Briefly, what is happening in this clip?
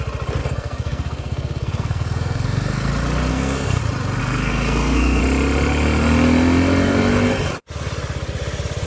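Suzuki Gixxer SF 250's single-cylinder engine running steadily at low revs.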